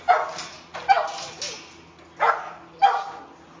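Pit bulls in wire kennels barking: a string of short, sharp barks, about four loud ones with a couple of softer ones between, unevenly spaced. It is excited barking at feeding time.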